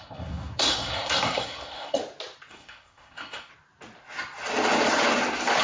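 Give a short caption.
A vacuum cleaner's power cord being pulled from a wall socket and coiled by hand.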